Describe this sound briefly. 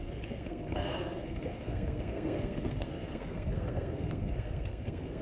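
Mountain bike rolling down a dry, rocky dirt trail: tyres on loose dirt and gravel, the bike rattling over rough ground with a few sharper knocks, and wind on the microphone.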